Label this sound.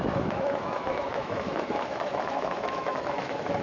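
harness racehorses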